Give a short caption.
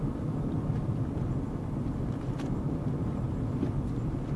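Steady road noise inside a moving car's cabin: a low, even rumble of engine and tyres while driving.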